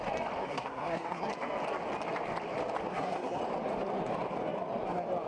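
Loud, steady crowd noise from a large audience: many voices talking and shouting at once.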